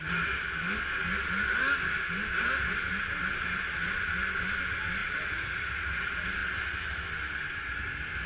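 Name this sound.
snowmobile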